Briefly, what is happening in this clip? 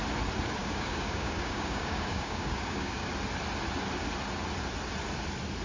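Water jets of the Agam fountain splashing down into the basin.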